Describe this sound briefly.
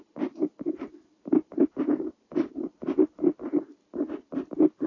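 Parker Jotter fountain pen nib scratching across paper in handwriting.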